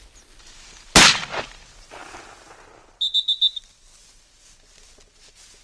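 A single shotgun shot, the loudest sound, followed by a short fading tail and some rustling. About two seconds later comes a quick run of about six high-pitched chirps.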